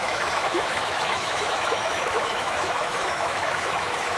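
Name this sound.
stream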